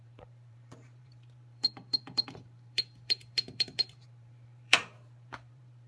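Sharp button clicks: a quick run of about eight over two seconds, each with a short high ring. One louder click follows about five seconds in, then a faint one.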